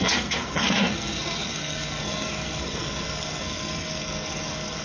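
Excavator engine idling steadily, with two short loud noises about a quarter second and a second in.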